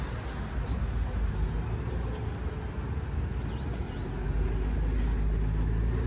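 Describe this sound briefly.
City street traffic: cars and buses passing on the road alongside, a steady low rumble of engines and tyres.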